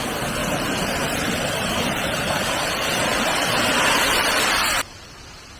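Waterfall pouring down a rock face onto stones: a loud, steady rush of falling water that cuts off suddenly about four and a half seconds in, leaving only faint background noise.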